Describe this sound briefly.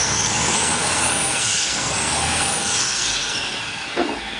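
Steady rush of wind and boat-engine noise aboard a fishing trawler at sea.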